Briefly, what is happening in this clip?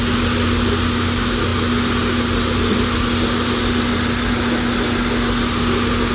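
A big electric room fan running: a steady whir of moving air with one constant low hum tone.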